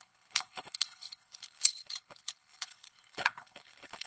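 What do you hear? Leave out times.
Clicks and taps of a small diecast model car and its parts handled in gloved fingers.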